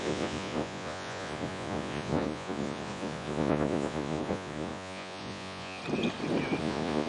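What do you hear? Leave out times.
Wind gusting on the microphone over the low, steady running of boat engines on the river.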